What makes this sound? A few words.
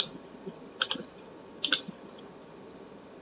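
computer mouse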